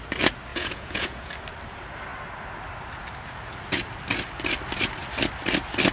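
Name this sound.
knife scraping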